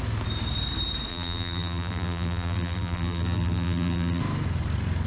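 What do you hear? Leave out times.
Steady rain falling on a city street, with road traffic running close by.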